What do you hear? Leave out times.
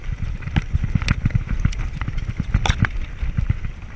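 Mountain bike clattering over a loose rocky trail: tyres crunching on stones, with sharp knocks and rattles from the frame and chain at each bump over a low rumble.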